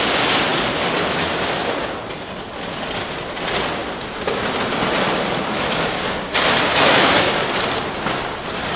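Large sheets of brown paper rustling and crackling as they are crumpled and bunched around a person's head and body. The noise is continuous, with louder surges near the start and again about two-thirds of the way through.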